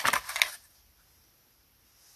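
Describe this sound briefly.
Paper and card model being handled by hand.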